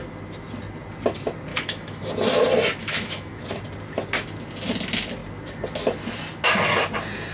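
Small plastic figure parts clicking and rubbing as they are handled and pulled off, with a few light taps as pieces are set down on a table. A brief rustle about two and a half seconds in and one sharper click near the end.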